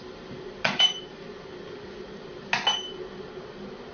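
Xiangqi pieces clacking down on the board: two sharp clicks about a second in and two more near three seconds, each pair with a brief clinking ring, over a faint steady hum.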